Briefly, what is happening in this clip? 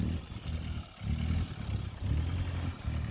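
A Troller 4x4's engine revving up and down under load as the truck crawls over deep ruts, its pitch rising and falling with each push of throttle.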